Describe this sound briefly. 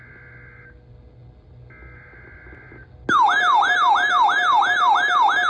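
Two short buzzy NOAA Weather Radio SAME data bursts come first: the coded header of the Required Weekly Test.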